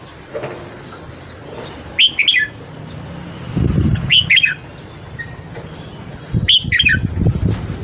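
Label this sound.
bulbul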